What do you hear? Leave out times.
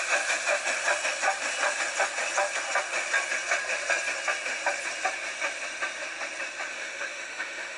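Steam locomotive chuffing.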